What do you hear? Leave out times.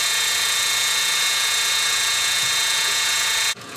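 Small metal lathe running with a steady motor whine. It winds down and spins back up a couple of times.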